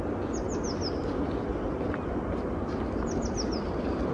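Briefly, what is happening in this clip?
A small bird calling over steady low outdoor rumble.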